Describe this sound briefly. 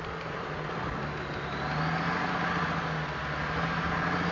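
Logging helicopter's rotor and turbine engine running steadily, with a low drone and a faint high whine.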